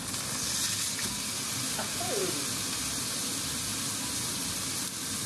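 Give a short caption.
Ribeye steak laid into a hot frying pan, sizzling as it sears.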